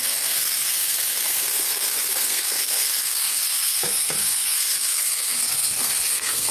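Steady, loud hiss of steam and sizzling from pots cooking on a gas stove.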